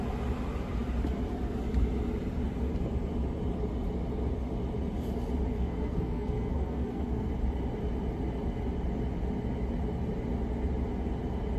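Steady hum and rush of a classroom fish tank's running equipment, with a small bump about two seconds in.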